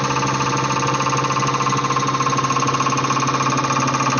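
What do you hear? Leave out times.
Common rail injector test bench running, its drive motor and high-pressure pump making a steady mechanical hum with a constant whine.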